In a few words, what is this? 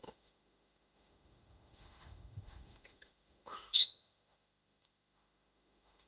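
monkey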